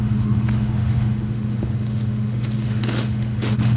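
Crunching of a tortilla chip being bitten and chewed, a few crisp crunches near the end, over a steady low electrical hum.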